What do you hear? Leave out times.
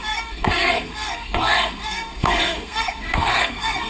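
Dragon boat crew paddling in unison.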